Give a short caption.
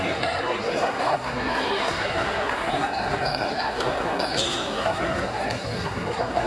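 Live sound of an indoor basketball game in an echoing gym: sneakers squeaking on the hardwood, the ball bouncing, and players and spectators calling out and chattering over one another.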